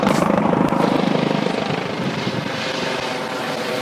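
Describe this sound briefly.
Helicopter flying over, its rotor chopping rapidly with a steady whine beneath.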